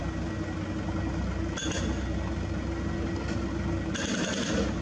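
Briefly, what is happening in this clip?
Diesel engines of a working mini excavator and an idling dump truck running steadily.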